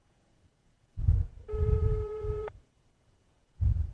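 Telephone ringback tone from a mobile phone: one steady beep about a second long, the called line ringing with no answer yet. A low thump comes just before it.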